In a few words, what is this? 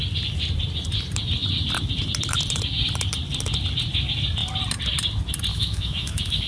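insects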